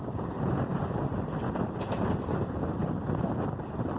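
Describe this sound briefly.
Steady running noise of a moving train heard from on board, with wind rushing over the microphone.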